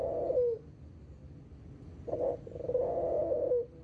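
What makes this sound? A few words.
dove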